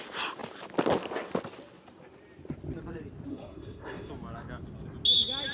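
Sharp thuds of a football being struck and handled in a goalkeeper drill, with faint shouts on a training pitch. Near the end, a single loud sustained whistle blast.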